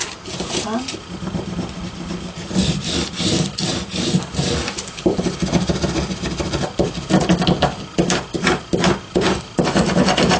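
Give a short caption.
Transfer tape being rubbed and pressed down over vinyl lettering by hand, a continuous scratchy paper rubbing with many small clicks and crinkles, pressed again because the letters are not lifting off their backing.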